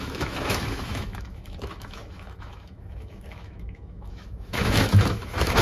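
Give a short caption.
Clear plastic zip-top bag crinkling in bursts as handfuls of grated cheese are taken out of it.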